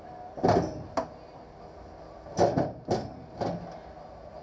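Knocks of a tubular steel roll cage being pushed and bumped up into a car's roof: a pair of knocks, then a run of three about half a second apart.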